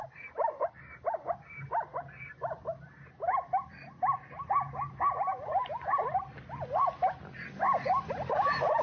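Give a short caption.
Zebra calling.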